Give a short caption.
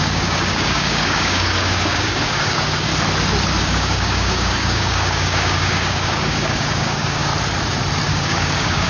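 Fountain water splashing and trickling steadily, spilling from the bowl and small jets into the stone basin, with a low steady rumble underneath.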